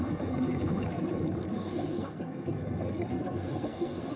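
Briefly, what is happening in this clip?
Scuba divers breathing through their regulators underwater.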